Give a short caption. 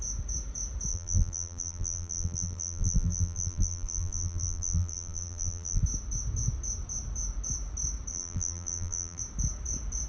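Insects chirping in a steady, rapidly pulsing, high-pitched trill that never lets up, over a low rumble.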